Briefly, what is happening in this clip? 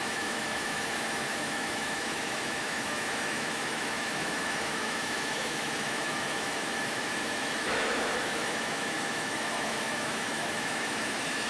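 CNC machining centre running steadily as a thin vertical cutter cuts a curved outline through a wooden panel. The sound is a loud, even rush with a steady whine over it.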